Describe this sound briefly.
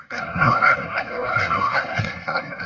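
A flock of geese honking in flight.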